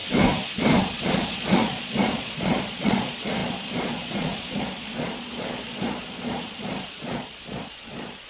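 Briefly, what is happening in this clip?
Steam locomotive getting under way: a steady hiss of steam.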